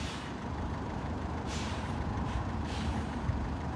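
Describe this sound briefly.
Low, steady rumble of idling road traffic, with about five short hisses at irregular intervals.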